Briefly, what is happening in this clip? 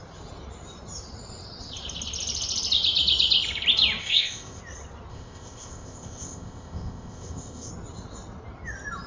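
Birds singing and chirping outdoors.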